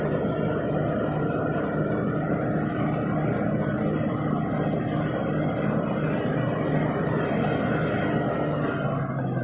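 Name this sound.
bulldozer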